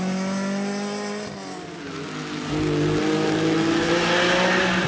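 A historic rally car's engine at full throttle on a special stage, its note climbing as it approaches; it lifts off about one and a half seconds in, then picks up again under hard acceleration, rising steadily in pitch.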